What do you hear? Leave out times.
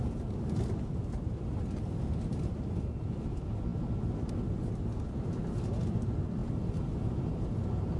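Steady cabin roar of an Airbus A380 in its climb, heard at a window seat: engine and airflow noise with a faint steady whine.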